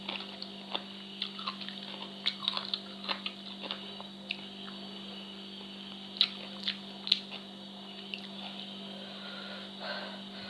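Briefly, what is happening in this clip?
A person chewing and smacking on a mouthful of papaya salad eaten by hand.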